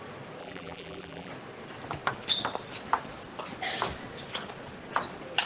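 Table tennis rally: the ball clicks sharply off the rackets and the table in an irregular run, starting about two seconds in.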